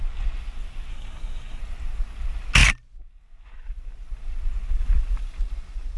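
Wind buffeting a helmet-mounted camera's microphone over the low rumble and rattle of a mountain bike rolling fast down a dirt trail. About two and a half seconds in comes a single loud, sharp knock, after which the noise drops away for under a second and then returns.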